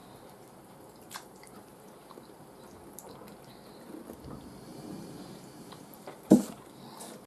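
Eating ramen with chopsticks: fresh noodles lifted out of the broth with soft wet dripping and chewing, a light click about half a second in, and one short loud mouth sound near the end as the noodles reach the mouth. The sound cuts out abruptly just before the end.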